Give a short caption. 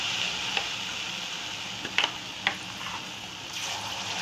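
Buckwheat-flour-battered potato slices sizzling as they deep-fry in hot ghee in a kadhai, a steady hiss that swells as more pieces are dropped in. A few light clicks of the spoon against the pan.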